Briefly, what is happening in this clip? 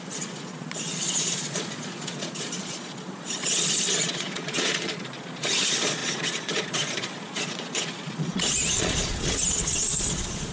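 Tamiya Super Clod Buster RC monster truck's electric motors and gears whining in bursts as it is throttled across grass.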